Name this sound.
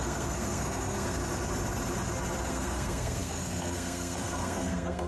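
sewing machine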